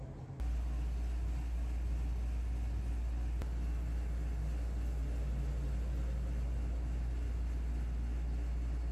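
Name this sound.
rumble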